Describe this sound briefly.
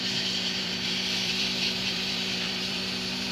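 Steady rush of air from a cleaning hose worked over a laptop motherboard to clear off moisture.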